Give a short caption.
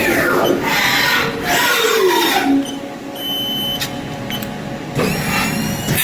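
Haas Mini Mill 2 CNC vertical machining center running: a steady spindle whine.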